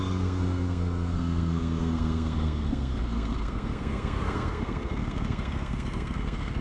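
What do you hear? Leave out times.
Kawasaki Z800's inline-four engine through a Yoshimura slip-on exhaust while riding in slow town traffic.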